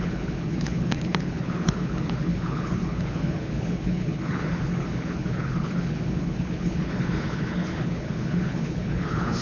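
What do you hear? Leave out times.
Steady low hum.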